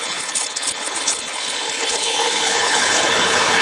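Molybdenum-wire EDM machine cutting: a crackling hiss from the spark gap and coolant over a steady machine drone. The drone grows louder after about two and a half seconds.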